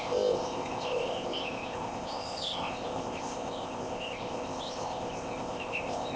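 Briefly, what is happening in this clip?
Outdoor birdsong.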